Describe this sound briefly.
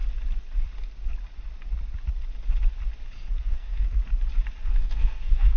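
Mountain bike riding down a dirt singletrack, heard from a handlebar-mounted camera: a steady low rumble of tyres and frame shaking over the rough trail, with scattered rattles and ticks.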